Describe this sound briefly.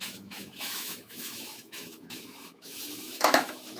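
Hand float and trowel scraping over wet sand-and-cement mortar while a floor screed is levelled and smoothed, in quick repeated back-and-forth strokes.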